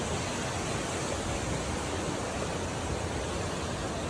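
Floodwater rushing down a concrete-walled stream channel: a steady, even rush of churning muddy water.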